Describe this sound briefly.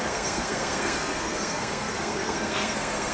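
Steady mechanical drone with a constant low hum and faint high whining tones.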